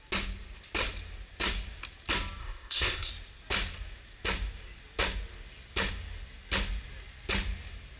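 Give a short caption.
A crowbar repeatedly striking SILATEC burglary-resistant window glazing in a forced-entry test.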